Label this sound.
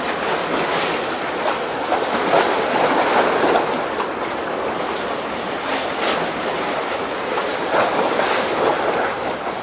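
waves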